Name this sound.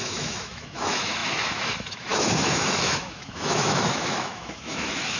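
skis on snow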